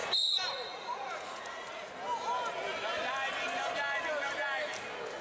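Referee's whistle: one short, high blast a little under half a second in, starting the bout. A gym crowd of spectators talking and shouting goes on throughout.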